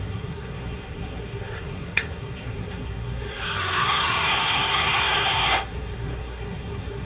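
A long drag on a vape: air drawn through the device with the coil hissing for about two seconds, starting about halfway through and cutting off sharply. A single sharp click comes a couple of seconds before it.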